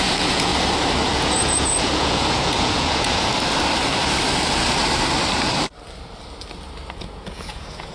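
Steady, distant road traffic noise heard from high above a road, with three quick high chirps about one and a half seconds in. It cuts off abruptly about five and a half seconds in to quiet woodland ambience with faint ticks and crackles.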